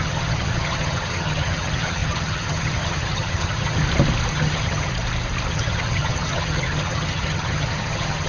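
Water from a small spout trickling and splashing steadily into a garden koi pond.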